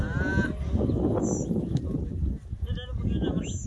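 Maasai men singing as a group: a chorus of deep, rhythmic guttural grunts from the throat, with higher voices calling over it now and then.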